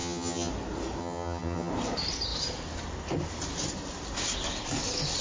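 Cardboard sheets being handled, giving a few soft knocks about three and four and a half seconds in, over a quiet background with brief faint high chirps.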